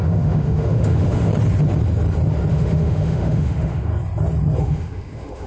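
Melbourne E-class tram running along the track, heard from inside the cabin: a loud, steady low rumble of wheels and running gear, easing slightly just before the end.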